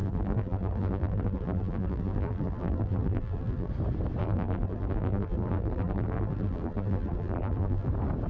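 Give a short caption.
Wind rushing over the microphone of a camera on a track bike moving at race speed: a steady, loud, low rush with constant buffeting.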